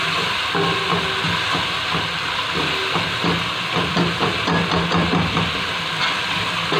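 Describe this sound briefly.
Beef with green pepper and coriander sizzling in a nonstick wok while a wooden spoon stirs and scrapes it.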